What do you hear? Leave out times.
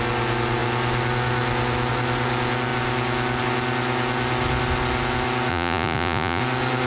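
Paramotor engine and propeller running steadily at a constant cruise setting in flight, an even drone that holds the same pitch throughout, with wind rumbling on the microphone underneath.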